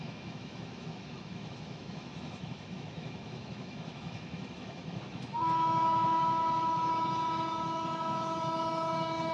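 Rajdhani Express coach running along the track, a steady low rumble from the train. About five and a half seconds in, a locomotive horn sounds one long blast at a steady pitch, louder than the running noise.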